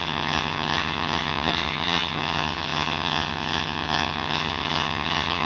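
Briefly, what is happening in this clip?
Ursus C-360 tractor's four-cylinder diesel engine running steadily at low revs.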